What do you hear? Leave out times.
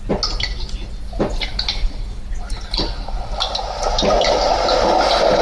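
Cubot toy dancing robot moving on a wooden tabletop: irregular light clicks and taps from its arms and body.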